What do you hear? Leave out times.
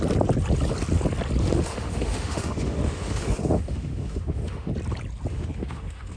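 Wind noise on the microphone over water sloshing around a man wading beside a barrel raft.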